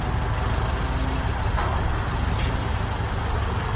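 An engine running steadily at idle, with a couple of faint clicks about two seconds in.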